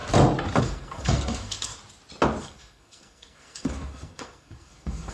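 Footsteps thudding down a staircase, about one step a second.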